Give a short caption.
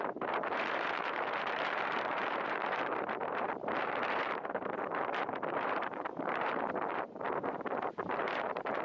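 Gusty wind buffeting the microphone, rising and falling in uneven gusts.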